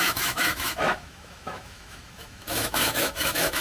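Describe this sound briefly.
Hand saw cutting wood in quick back-and-forth strokes, in several bouts broken by short pauses.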